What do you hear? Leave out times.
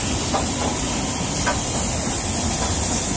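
Double-headed LMS Black 5 steam locomotives and their train passing.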